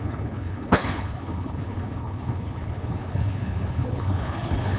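Road traffic on a city street, with a car engine running close by that grows louder toward the end. A single sharp knock sounds about a second in.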